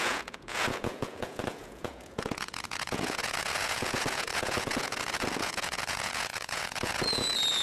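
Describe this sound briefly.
Consumer fireworks finale of XL aerial cakes and 6-inch canister shells firing and bursting.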